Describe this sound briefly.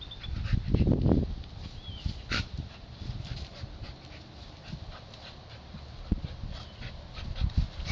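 A dog panting and whining as it noses and paws a brick around on dirt and grass.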